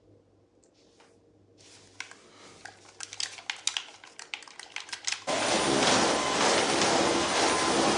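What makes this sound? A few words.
vacuum cleaner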